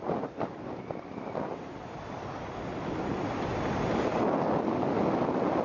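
Wind buffeting the microphone, a steady rushing noise with a few light knocks in the first second, growing louder over the last few seconds.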